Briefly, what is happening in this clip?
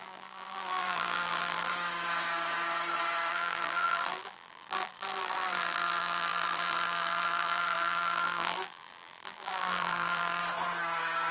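Dremel rotary tool with a drill bit running with a steady whine as it is plunged into and cut through foam.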